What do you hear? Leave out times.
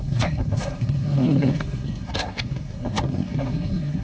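Scattered sharp metal clinks of hand tools working on an excavator's steel track shoes, over a steady low drone.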